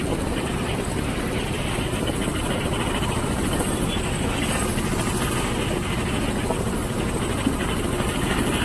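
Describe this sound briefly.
Onboard noise of a vehicle driving along a road: a steady low rumble of engine, tyres and wind.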